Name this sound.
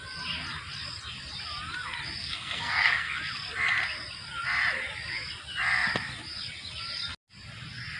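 crow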